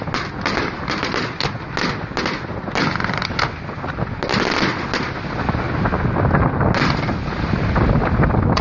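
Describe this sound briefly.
Aerial fireworks display.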